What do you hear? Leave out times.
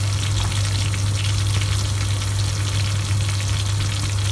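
A pot of kuymak, cheese and cornmeal in butter, bubbling and sizzling quietly on lowered heat, with fine crackles over a steady low hum. Its butter is separating out in dots on top, the sign that it is cooked.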